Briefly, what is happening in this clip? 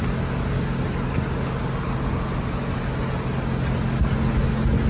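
Steady low machinery hum in a shop.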